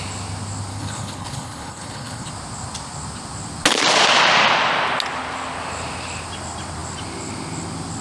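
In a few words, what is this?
pistol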